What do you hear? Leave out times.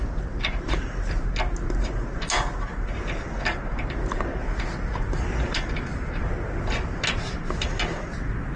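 Irregular clicks, taps and knocks of tools and parts being handled during hand work on the unit.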